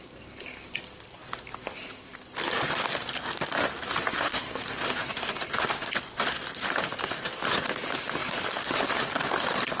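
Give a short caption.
Doritos Nacho Cheese chip bag crinkling as a hand rummages inside it for chips.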